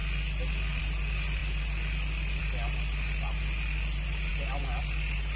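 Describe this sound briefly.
Heavy rain pouring steadily, with a steady low machine hum running under it.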